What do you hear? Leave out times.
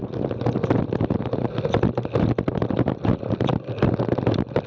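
Mountain bike descending rocky, loose-stone singletrack: a steady rush of tyre and wind noise, thick with rapid sharp knocks and rattles as the wheels run over stones.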